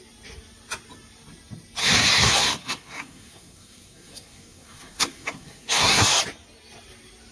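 Cordless drill running against a metal plate on a car's sheet-metal body panel, in two short bursts about four seconds apart, with scattered clicks and taps between them.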